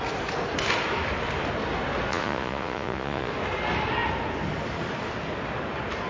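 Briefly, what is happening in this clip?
Ice hockey arena during play.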